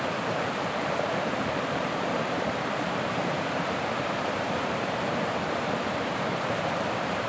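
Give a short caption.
Swift, rain-swollen stream rushing and splashing over granite boulders: a steady, loud rush of white water.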